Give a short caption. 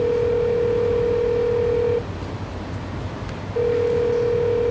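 Telephone ringback tone on an outgoing call.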